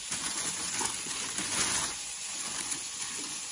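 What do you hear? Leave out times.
Olives frying in oil in a pan, a steady sizzle.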